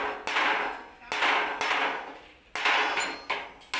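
Hammer blows on the dented steel side cover of a Cat 320 GC excavator, beating the dents out: about six ringing metallic strikes, unevenly spaced.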